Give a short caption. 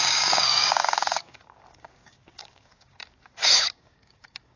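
Makita 40V impact driver driving a Simpson SDS structural screw through a steel HGAM bracket into wood.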